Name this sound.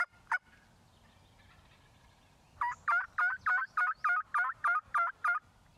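turkey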